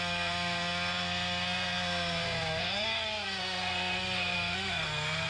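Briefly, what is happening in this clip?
Stihl MS 500i fuel-injected two-stroke chainsaw running at full throttle while cutting through a sycamore stump, its pitch dipping and recovering several times as the chain bogs under load in the wood.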